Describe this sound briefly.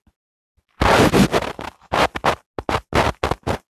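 Close knocks, taps and scraping handling noise.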